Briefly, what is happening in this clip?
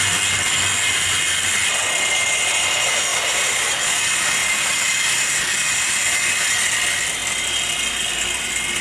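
00 gauge model steam locomotives running round the track: small electric motors whirring and wheels rattling over the rails in a steady mechanical clatter.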